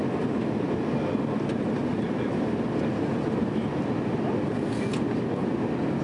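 Steady cabin rumble of an Airbus A300 airliner on final approach, engine and airflow noise heard from inside the cabin over the wing.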